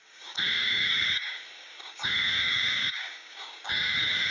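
Hedgehog giving three loud, harsh calls, each just under a second long and about a second and a half apart.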